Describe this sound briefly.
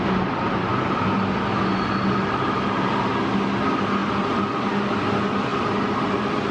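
Santiago Metro train running into a station.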